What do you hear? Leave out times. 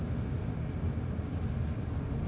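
City bus interior while driving: the bus engine running with a steady low hum, and road noise.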